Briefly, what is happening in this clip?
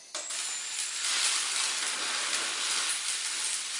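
Arc welding on heavy scrap steel.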